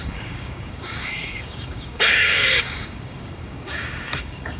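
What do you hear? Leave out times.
Eastern gray squirrel giving alarm calls, a danger warning.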